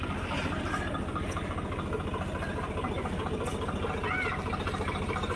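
Tractor diesel engine idling steadily with an even low rhythmic beat.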